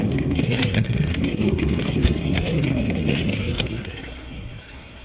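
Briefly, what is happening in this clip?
Wind buffeting the camera microphone, with tyre rumble and chain and frame rattle from a Jamis Dakar XAM mountain bike descending a dirt singletrack at speed.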